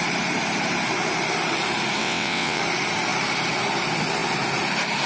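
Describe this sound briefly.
Sonalika DI 60 tractor's diesel engine running steadily under load as the tractor, bogged in deep mud, churns forward through it.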